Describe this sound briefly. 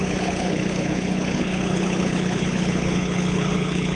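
1976 Ariens snow thrower's 5 hp Tecumseh HS50 single-cylinder engine running steadily under load as it blows snow.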